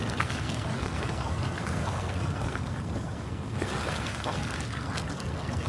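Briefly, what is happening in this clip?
Small waves washing and lapping onto a pebble beach.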